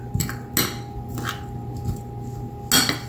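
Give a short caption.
Metal spoon clinking and scraping against a ceramic bowl while stirring a mixture of grated coconut and flaked canned fish, in irregular sharp clinks.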